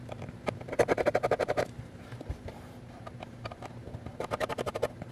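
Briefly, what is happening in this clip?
Small Phillips screws being turned out of the back panel of an aluminium hard-drive enclosure with a number one Phillips driver.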